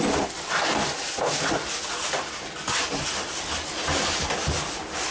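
Plastic wrapping crinkling and cardboard packaging rustling as a tool is wrestled out of its box, with several sharper crackles and knocks scattered through.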